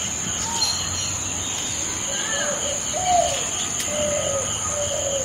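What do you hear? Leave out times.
Rural outdoor ambience: a steady high insect drone and a pulsing cricket-like trill.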